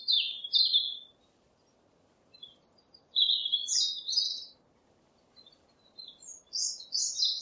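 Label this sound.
pouring water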